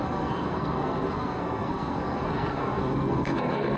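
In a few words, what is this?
fishing rod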